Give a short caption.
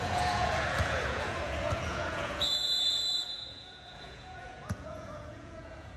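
Basketball game sounds in an echoing gym: the ball bouncing on the hardwood floor and indistinct voices of players and spectators.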